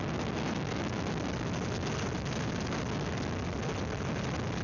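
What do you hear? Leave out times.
Helicopter cabin noise in flight: a steady rush of rotor and turbine.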